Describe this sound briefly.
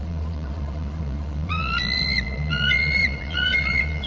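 Bald eagle calling.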